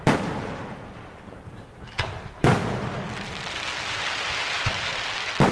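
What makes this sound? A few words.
fireworks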